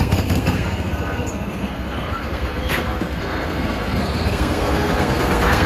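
Go-karts running around the track, heard as a steady low rumble that dips and then builds again toward the end, with a single click about halfway.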